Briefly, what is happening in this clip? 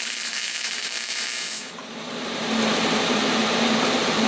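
AC TIG welding arc on 1/8 in aluminium from an AHP AlphaTIG 200X, buzzing and hissing steadily.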